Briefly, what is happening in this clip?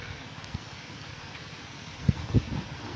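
Pump-fed irrigation water pouring from a hose outlet into a field furrow with a steady rushing hiss.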